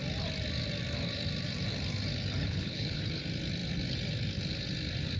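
Steady outdoor background noise: a low rumble with a fainter high hiss, and a short soft thump near the end.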